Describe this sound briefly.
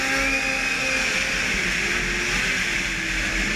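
Snowmobile engine of a 2002 Blade Striker 600 racing at full throttle. Its pitch climbs and falls over and over as the revs rise and drop, with a steady rush of wind and track noise underneath.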